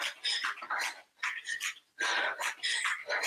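A woman breathing hard from exertion, in quick breathy puffs about two to three a second with short gaps between them.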